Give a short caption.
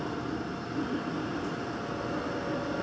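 Daegu Metro Line 2 subway train running through a tunnel, heard from inside the train: a steady rumble of wheels on rail.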